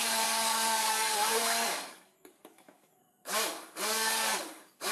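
Oster hand blender running in a steel bowl of curd: a steady motor hum for about two seconds, a pause, then a second run of about a second and a brief pulse near the end.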